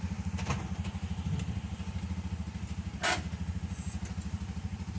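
Bajaj RE three-wheeler's single-cylinder engine running with a steady, fast putter, heard from inside the cab. A light click comes just under a second in, and a sharp clack about three seconds in is the loudest sound.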